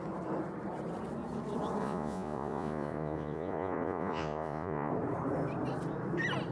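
Jet airliner flying high overhead: a steady, distant rumble.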